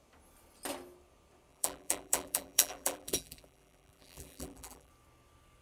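Metal clinking of a pipe wrench and brass flare fitting as the piston is worked out of the metering device: a single click, then a quick run of about seven sharp metallic taps with a short ring, a few softer knocks, and a dull thud near the end.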